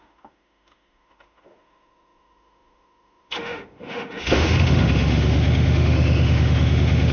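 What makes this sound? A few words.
truck engine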